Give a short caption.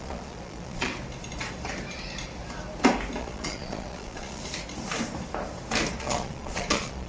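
Knocks and light clicks from wiping kitchen appliances with a cloth on a countertop.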